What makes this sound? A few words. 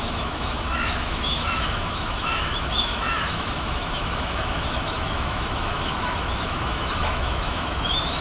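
bird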